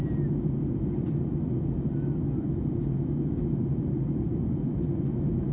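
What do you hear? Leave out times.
Steady cabin noise of a Ryanair Boeing 737 in flight: the low drone of the engines and airflow with a strong, even hum, unchanging throughout.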